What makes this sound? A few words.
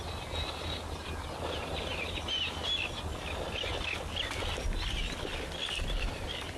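bird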